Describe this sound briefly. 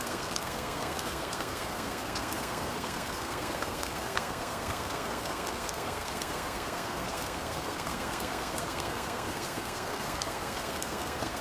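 A steady, even rain-like hiss with scattered faint ticks, unchanged throughout.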